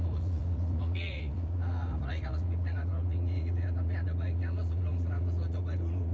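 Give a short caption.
Honda Brio heard from inside its cabin while being driven at speed on a circuit.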